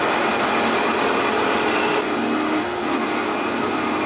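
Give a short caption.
Benchtop drill press spinning up, running with a grinding bit that grinds down the rough edge of a jigsaw-cut hole in acrylic glass.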